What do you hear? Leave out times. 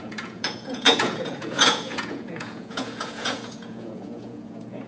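Pool balls clacking against each other as they are gathered and packed into a rack for nine-ball.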